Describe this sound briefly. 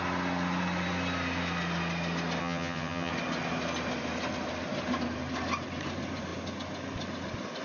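New Holland T6070 tractor's diesel engine running steadily while pulling a Vicon RV 1601 round baler that is picking up hay.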